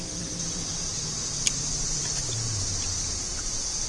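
Open-air background on a boat: a steady high buzz like insects, with a low motor hum that slides down in pitch about halfway through, and one sharp click.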